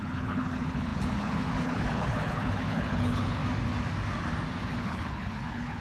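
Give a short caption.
Road traffic going past, the rushing noise of passing vehicles swelling and fading.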